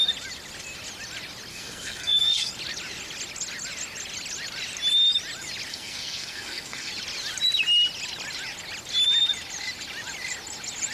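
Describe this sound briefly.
A pair of rosy-patched bush-shrikes calling in courtship display.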